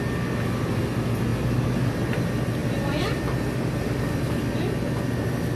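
Steady low hum of a small shop's ambience, with faint voices in the background.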